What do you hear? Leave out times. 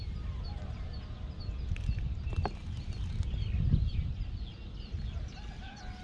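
A rooster crowing.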